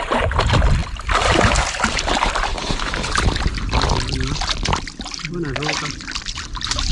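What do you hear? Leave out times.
Water sloshing and splashing at a lake shoreline.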